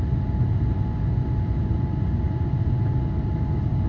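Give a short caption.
Steady low cabin rumble of a Boeing 787-8 climbing out under takeoff thrust just after liftoff, heard from inside the cabin.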